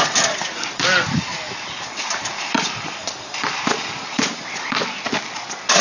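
A basketball bouncing on a concrete court and striking the hoop during dunks: a string of sharp, irregularly spaced thuds, about seven in all.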